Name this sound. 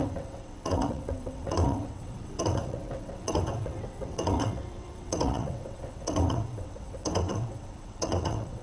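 steering wheel motor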